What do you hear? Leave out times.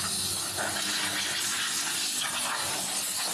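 Spray gun spraying finish, a steady hiss over a low hum.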